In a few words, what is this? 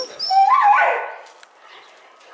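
dog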